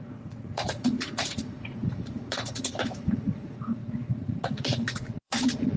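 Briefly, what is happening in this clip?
Typing on a computer keyboard: runs of quick keystrokes with short pauses between them, over a steady low hum.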